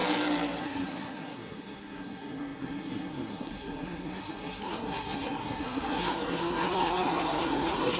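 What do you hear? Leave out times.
Open-wheel modified race cars' engines running hard around a short oval.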